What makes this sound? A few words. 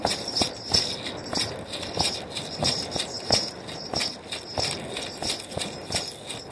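ankle bells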